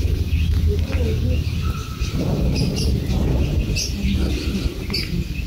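Outdoor birds chirping faintly in the trees, a few short high calls scattered through, over a steady low rumble.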